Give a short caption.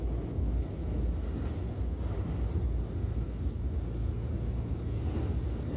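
Steady running noise of an R179 subway car in motion, heard from inside the car: a low rumble of wheels on rail.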